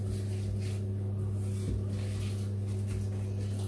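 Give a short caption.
Gloved hands squishing chicken pieces through a thick, wet yoghurt marinade in a bowl, giving faint, soft, irregular squelches over a steady low hum.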